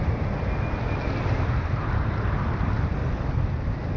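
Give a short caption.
Wind rushing hard over a microphone on a hang glider in flight, a steady low buffeting rumble.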